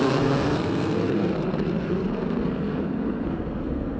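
A pair of twin-engine fighter jets flying low overhead: a loud jet roar with a sweeping, whooshing quality, loudest near the start and slowly fading as they pass.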